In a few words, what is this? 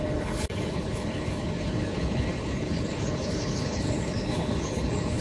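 outdoor ambience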